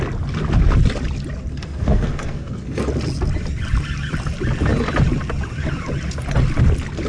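Waves lapping and slapping against a bass boat's hull, with wind buffeting the microphone; heavier thumps come about a second in and again near the end.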